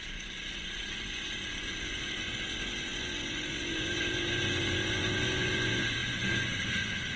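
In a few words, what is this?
motorcycle engine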